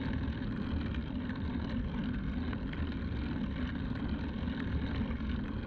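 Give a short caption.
Wind buffeting the microphone of a handlebar-mounted camera on a moving road bike: a loud, steady, low rumble with no words.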